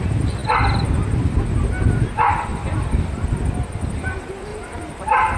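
A dog barking faintly: three single short barks, spaced a second or more apart.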